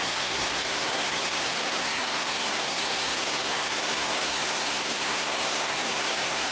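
Fast mountain stream rushing over boulders, fed by small waterfall cascades. It makes a loud, steady rush of white water that does not change.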